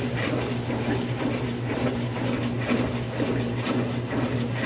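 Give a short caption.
Electrolux top-loading washing machine spinning its basket of wet bed sheets.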